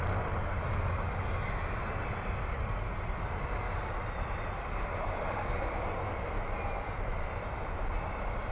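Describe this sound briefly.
Train passing close by: a loud, steady rumble of wheels on rail.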